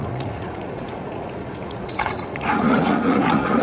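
Guanciale, chilli and garlic sizzling in olive oil in a nonstick wok, with a sharp knock about two seconds in; the sizzle grows louder near the end as the pan is tilted and swirled.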